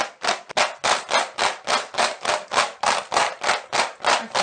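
Plastic toy figures clattering against each other and the posts of a small hand-held toy wrestling ring as it is shaken hard back and forth, about five rattles a second.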